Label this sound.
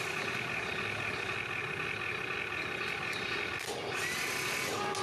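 RC motor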